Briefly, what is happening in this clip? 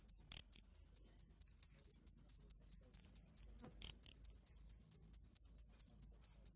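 A cricket chirping loudly and without a break.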